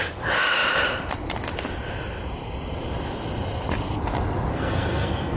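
A person's loud breath out, about half a second in, followed by a sharp click. After that comes a steady low rumble of wind on the microphone.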